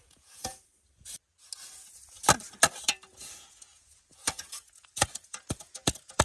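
Snow being shovelled into a metal pot with a small hand shovel: sharp crunching knocks, a few scattered at first, then a quicker run of about three a second in the second half.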